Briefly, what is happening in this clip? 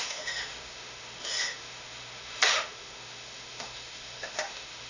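Spatula stirring and scraping stir-fried bitter melon and egg in a nonstick frying pan: a run of short, irregular scrapes and clinks.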